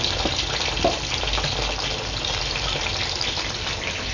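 Cooking oil heating in a non-stick frying pan, sizzling with a fine, steady crackle.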